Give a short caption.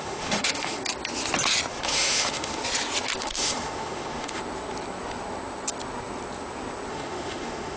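Handling noise: scattered clicks and knocks.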